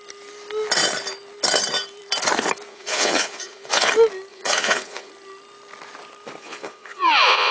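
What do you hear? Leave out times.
Minelab metal detector's steady threshold hum. It breaks into loud signal tones that rise and fall as the coil passes over a buried target.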